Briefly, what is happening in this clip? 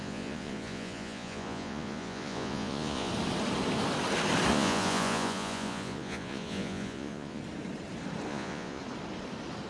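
Sea waves breaking and washing on the shore.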